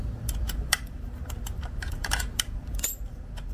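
Irregular metallic clicks and taps of a hand tool working loose the bolt that holds the dB killer in a stainless slip-on exhaust, over a steady low rumble.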